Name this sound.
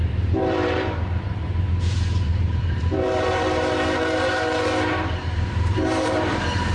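freight train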